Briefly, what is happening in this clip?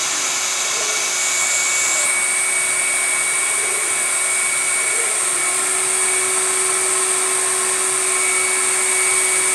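Canister vacuum cleaner motor running steadily with a high whine, its exhaust blowing air upward.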